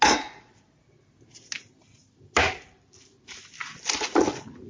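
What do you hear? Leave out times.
Hatchet chopping into a cork oak log.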